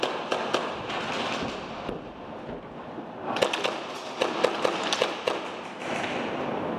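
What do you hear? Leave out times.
Airsoft guns firing.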